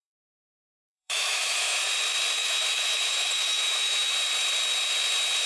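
Corded electric chainsaw running at full speed, a steady high-pitched whine that starts abruptly just over a second in.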